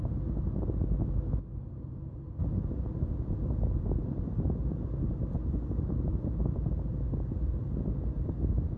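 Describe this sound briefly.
Car interior road and engine noise while driving.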